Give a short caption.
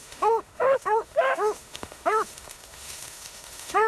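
A brace of beagles baying in full cry on a trail. There is a rapid run of short chop barks mixed with longer drawn-out bawls.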